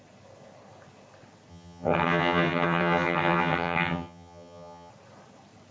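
Hookah water base bubbling during one long draw through the hose, lasting about two seconds and starting about one and a half seconds in.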